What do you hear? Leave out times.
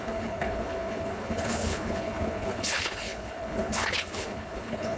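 Handling noises: a few short knocks and rustles as an open book is set on a cutting mat and pressed flat by hand.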